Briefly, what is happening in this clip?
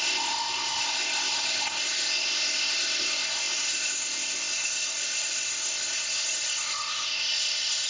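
Laboratory electric motors, a rotary evaporator and its vacuum pump, running with a steady, loud mechanical whine and hum.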